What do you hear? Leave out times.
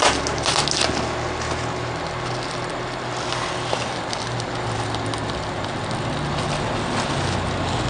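Plastic parcel wrapping and bubble wrap crinkling and crackling as they are handled and pulled open, with a scattered run of sharp clicks and snaps.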